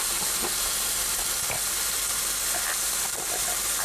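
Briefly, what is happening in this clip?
Pork belly sizzling on a stovetop grill pan: a steady frying hiss.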